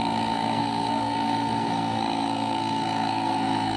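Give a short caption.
Small outboard motor running at a steady speed, pushing a dinghy along under way.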